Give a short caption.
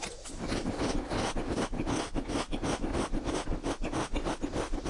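Potato chips being bitten and chewed: a dense run of crisp crunching cracks that goes on throughout.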